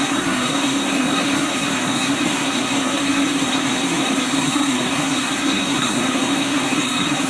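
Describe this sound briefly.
Steady drone of many cooling fans in running GPU crypto-mining rigs and their power supplies: a constant low hum with a few steady higher whines.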